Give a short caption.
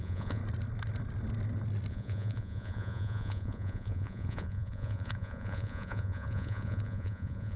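Mountain bike riding down a dirt forest singletrack, heard through a handlebar-mounted camera: a steady low rumble from the tyres and the camera shaking on the bars, with frequent rattles and clicks from the bike over bumps.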